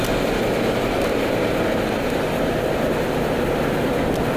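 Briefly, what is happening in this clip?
Car engine, heard from inside the cabin, pulling away from a stop.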